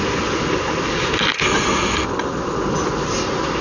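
A few faint, sharp clicks over quiet room tone, about one and a half and two and a half seconds in.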